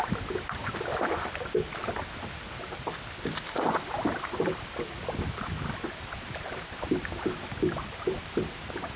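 Water lapping and splashing against a boat's hull in irregular small bursts while a hooked fish is fought to the boat, with one sharp click about half a second in.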